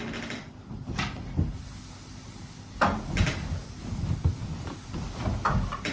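A run of sharp household knocks and clunks, like cupboard doors and objects being handled, with a short hiss early on; the strongest knocks come in a pair about two and a half seconds in and another pair near the end.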